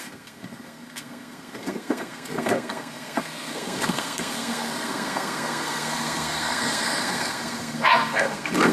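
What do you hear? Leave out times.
Young puppies playing and scrambling around a hollow plastic sandpit, with irregular knocks, clicks and scrapes of paws and bodies on the plastic and boards, and short puppy growls and yips.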